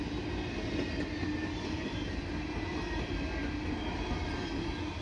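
Empty open-top coal hopper cars rolling past close by: a steady rumble and rattle of steel wheels on rail with a steady tone running through it.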